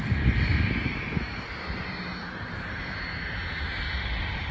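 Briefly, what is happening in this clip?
Cessna 550 Citation Bravo's twin Pratt & Whitney PW530A turbofans running at low taxi power.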